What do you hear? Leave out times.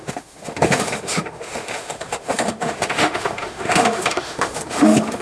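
Electrical cable being pulled out of a van's wiring under the seat base.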